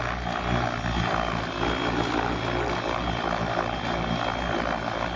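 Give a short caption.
Align T-Rex 600E electric RC helicopter flying aerobatics: a steady high whine from its motor over the rotor blades' thrum, with the low rotor sound shifting as it manoeuvres.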